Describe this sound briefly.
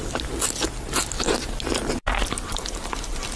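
Close-miked eating sounds.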